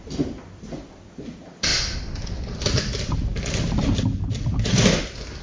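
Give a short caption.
A few separate knocks as a removed CV axle shaft is handled.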